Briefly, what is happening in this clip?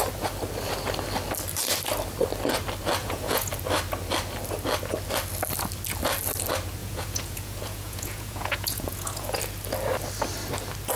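Close-miked mukbang eating of vegetable pakora kadhi with rice, eaten by hand: many short crunching bites and chewing clicks.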